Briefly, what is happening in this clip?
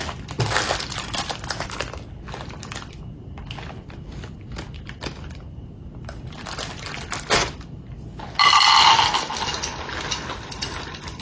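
Plastic snack bags crinkling in several bouts as they are handled, folded and opened, with dark chocolate chips poured from a bag into a glass bowl of batter.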